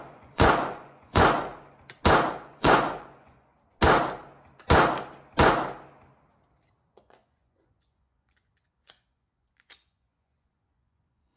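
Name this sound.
pistol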